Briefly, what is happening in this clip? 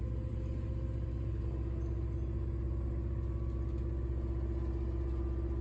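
Alexander Dennis Enviro400 MMC bus under way, heard from inside the passenger saloon: a steady low rumble of drivetrain and road.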